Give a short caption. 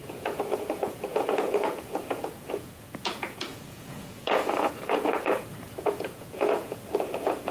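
Plastic toy gears and wooden peg pieces being handled on a wooden peg board: separate sharp clicks and knocks as pieces are lifted out and set down onto the pegs, with a few stretches of quicker clicking.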